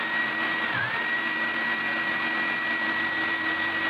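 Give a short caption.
Electric jigsaw sawing through plywood: a steady high motor whine over the blade's rapid chatter.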